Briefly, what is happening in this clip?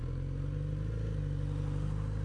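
Kawasaki Z900RS inline-four engine running at a steady speed while the motorcycle cruises, with low wind rumble on the helmet microphone.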